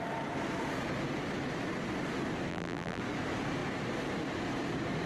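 Tokyo Metro 05 series chopper train running at speed, heard inside the passenger car as a steady rumble and rolling noise. A faint high whine fades out about half a second in.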